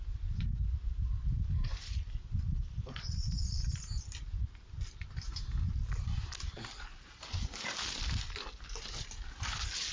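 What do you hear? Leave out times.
Low, uneven wind rumble on the microphone.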